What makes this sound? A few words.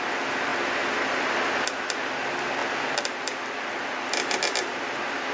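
background noise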